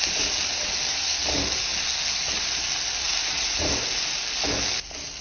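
Onions, cashews and fresh ginger-garlic paste sizzling in hot oil in a pan, with a few strokes of a wooden spatula stirring through them. The sizzle drops away suddenly about four and a half seconds in.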